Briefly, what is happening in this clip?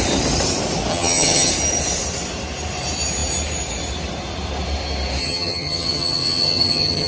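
A freight train of autorack cars rolling past on the rails: a continuous heavy rumble of wheels on track, with thin, high wheel squeals that come and go above it.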